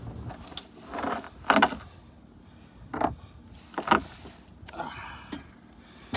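Engine oil drain plug being unscrewed by hand and pulled, with oil splashing into a plastic drain pan: a string of separate knocks and rustles, the sharpest about one and a half and three and a half seconds in.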